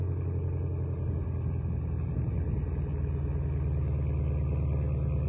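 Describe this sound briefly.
Vehicle engine running steadily with a loud, deep rumble.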